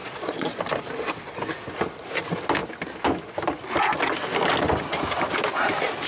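Plastic interior trim panel of a Scion tC being pulled and pried loose by hand: a run of sharp clicks, knocks and plastic rattles, busiest and loudest about three and a half to five seconds in.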